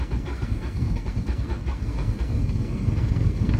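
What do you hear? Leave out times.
Diesel car engine cold-cranked on its starter at −19 °C after three glow-plug cycles.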